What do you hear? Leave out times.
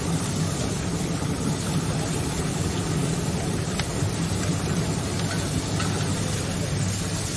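Meat sizzling on a hot grill grate over a steady low hum, with a few light clicks of metal tongs on the grate as the pieces are turned.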